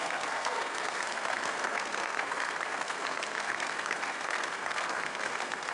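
Large audience clapping in a hall: dense, sustained applause that breaks out right after a line of the speech and keeps up steadily.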